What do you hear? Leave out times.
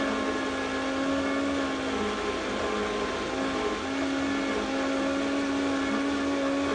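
Vitamix 5200 blender motor running under a thick load of chickpeas and sesame seeds for hummus.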